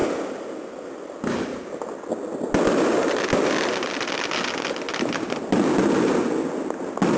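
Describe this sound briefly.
Fireworks going off.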